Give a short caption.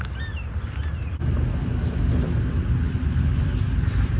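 Outdoor park ambience.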